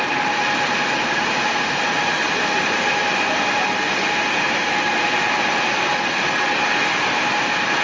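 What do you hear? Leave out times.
Birlikflex Firtina 6-1300 six-colour stack-type flexo printing press running at speed, its servo-driven print groups and film web making a steady, loud machine noise with a constant high whine.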